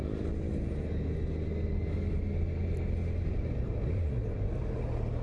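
Kawasaki Z900's inline-four engine running at road speed under a rush of wind noise. The engine note climbs a little at the start and dips briefly about four seconds in.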